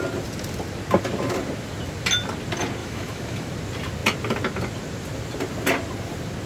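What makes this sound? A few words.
clinks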